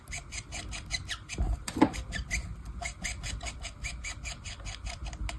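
Olo marker tip flicked in quick short strokes across card stock: a faint, rapid scratching, about five or six strokes a second.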